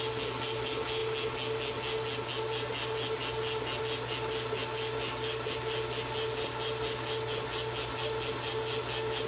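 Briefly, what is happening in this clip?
Hobart N50 stand mixer running at a steady speed, its flat beater churning stiff cookie dough in the stainless steel bowl: an even motor hum with a steady higher tone over it.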